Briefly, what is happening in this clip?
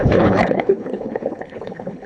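Water sloshing and gurgling around an underwater camera.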